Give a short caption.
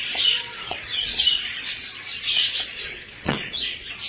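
A flock of small caged birds chirping and chattering continuously in high, rapid notes, with a few faint knocks from mixing food in a plastic bowl.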